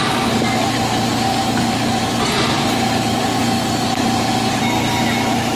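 Replica 4-4-0 steam locomotive standing with steam up: a steady hum with a faint constant whine, a short hiss of steam about two and a half seconds in, and a single sharp click about four seconds in.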